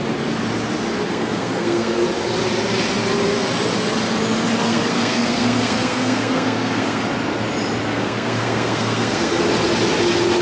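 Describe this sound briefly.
Electric commuter train drawing nearer, growing steadily louder, with its traction motors whining in a few tones that slowly rise in pitch as it picks up speed.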